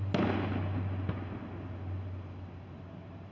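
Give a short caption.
Aerial fireworks shells bursting.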